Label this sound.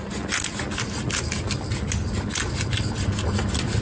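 pepper mill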